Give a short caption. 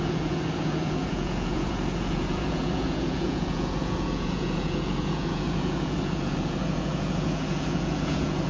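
A JCB backhoe loader's diesel engine running steadily.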